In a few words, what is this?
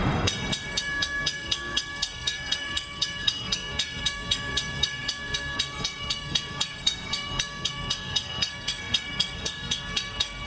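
crossing bell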